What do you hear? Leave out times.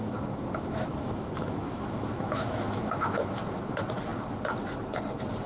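Small spoon scraping and tapping inside a yogurt cup.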